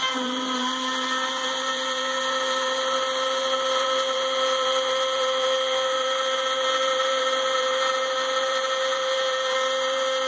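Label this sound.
CNC router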